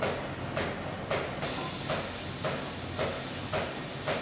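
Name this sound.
factory machine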